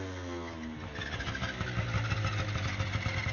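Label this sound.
moped engine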